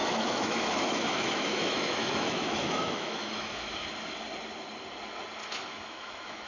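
RFI D.145 diesel locomotive running through at speed as a light engine, its engine and wheel noise loud as it passes close and then fading from about two and a half seconds in as it draws away. A single sharp click near the end.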